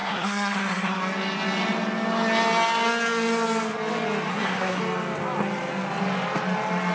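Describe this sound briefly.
A field of four-cylinder Lightning 4 compact race cars running laps on a short oval. The engines rise in pitch and fall again and again as the cars accelerate down the straights and lift for the turns.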